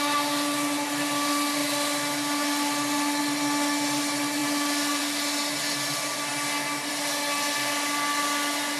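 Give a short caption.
CNC router spindle running at a steady whine as its bit routes grooves into a wooden sheet, with a constant hiss from the cut.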